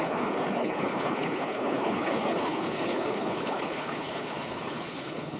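Ocean surf washing onto a sandy beach: a steady rush that swells a little midway and eases off near the end.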